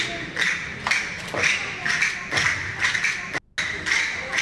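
Steady rhythmic hand clapping, about two claps a second, with a brief dropout about three and a half seconds in.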